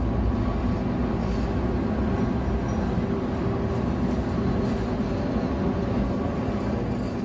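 San Diego Trolley light-rail train passing close by at a platform, a steady loud noise of wheels on rail and traction running gear that starts to ease near the end.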